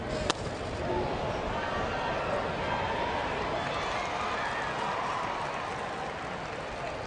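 Crack of a wooden baseball bat hitting a pitched ball, once, about half a second in, followed by the ballpark crowd's noise swelling as the hit carries to the outfield wall.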